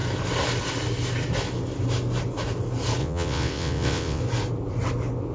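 Paper towel rustling and crinkling as it is handled and folded in the hands, in many short crackles, over a steady low hum.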